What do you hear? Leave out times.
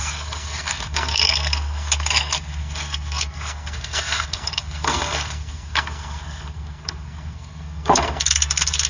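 Irregular sharp metallic clinks and knocks of gloved hands and tools working on a car's underside during an oil change, over a steady low hum.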